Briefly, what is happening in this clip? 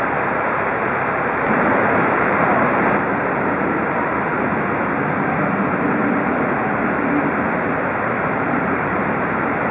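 A Boeing 737's twin turbofan engines run at low taxi thrust as the jet rolls slowly onto its stand.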